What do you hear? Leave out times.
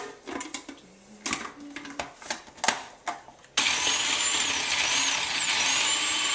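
Hard plastic clicks and knocks as the food processor's feed-tube pusher and lid are handled and fitted.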